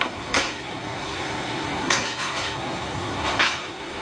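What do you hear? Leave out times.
Sharp, irregular clicks and clinks of a hand tool knocking against a small metal tin and scraping on a mixing board as a paste is scooped out and mixed, over a steady background machine hum.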